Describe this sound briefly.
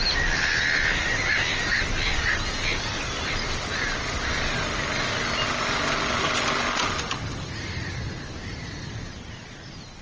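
Birds calling over a steady background noise.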